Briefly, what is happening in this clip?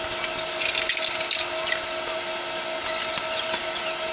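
Steady machine hum in a restaurant dining room, with scattered light clicks and rustling as food and wrappers are handled.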